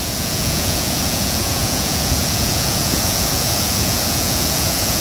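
Several waterfalls pouring into a pool: a steady rush of falling water.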